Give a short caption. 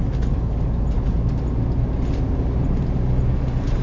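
A heavy motorhome's engine running steadily on the road.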